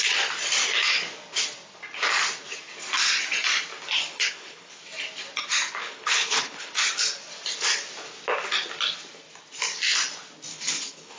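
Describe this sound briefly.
Origami paper being folded and creased by hand: irregular crisp rustles and crinkles, coming in short clusters.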